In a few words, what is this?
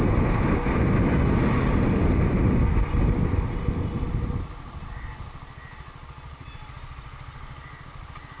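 motorcycle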